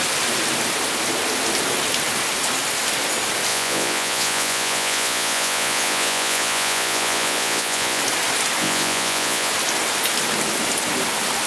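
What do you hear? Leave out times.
Heavy rain pouring down in a steady, dense hiss.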